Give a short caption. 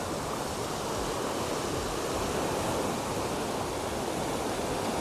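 Ocean surf breaking and washing against shoreline rocks: a steady, continuous rush of noise.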